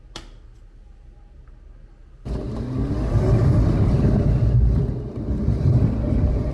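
Car driving, heard from inside the cabin: a loud, low engine and road rumble that starts abruptly about two seconds in and rises in pitch briefly soon after. Before it there is only a quiet stretch with a single click.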